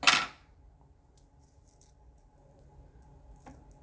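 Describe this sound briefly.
Small handling sounds at a fly-tying vise while a weed guard is fitted into a jig head.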